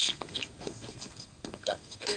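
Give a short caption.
Pretend eating sounds: short crunching, chomping clicks as a toy pony is played eating ice cream.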